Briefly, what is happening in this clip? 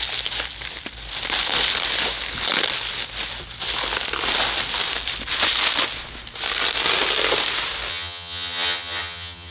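Bubble wrap crinkling and rustling as it is cut open and pulled off a packed seat, with several louder crackling bursts.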